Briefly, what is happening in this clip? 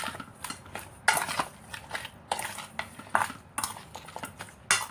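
A metal spoon clinking and scraping against a stainless steel bowl in quick irregular strokes while stirring raw fish pieces with cornstarch.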